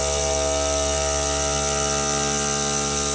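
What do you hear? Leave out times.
A CNC router's 12 kW water-cooled spindle cutting a mould block under coolant spray: a loud, steady machining whine with several tones over the noise of the cut.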